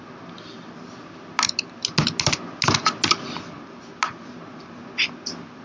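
Keystrokes on a computer keyboard: about ten irregular, separate key taps that begin about one and a half seconds in.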